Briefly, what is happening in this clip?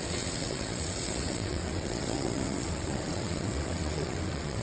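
Herzog ballast hopper cars, loaded with stone, rolling steadily past: a continuous noise of steel wheels running on the rails.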